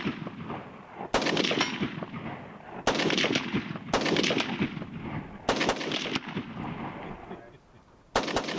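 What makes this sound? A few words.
gunshot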